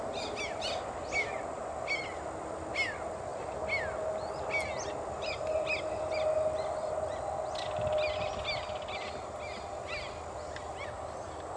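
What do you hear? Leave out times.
Wild birds calling: many short, high chirps repeating over a steady outdoor background hum.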